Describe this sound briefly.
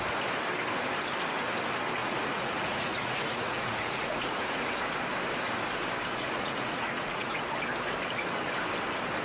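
Steady rain falling.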